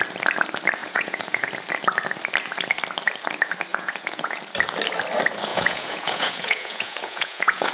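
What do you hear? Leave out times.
Potato and corn-starch spirals deep-frying in hot oil in a pan: dense sizzling and crackling.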